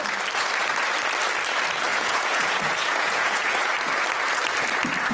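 Audience applauding: many people clapping at once in a steady, even patter that starts all at once.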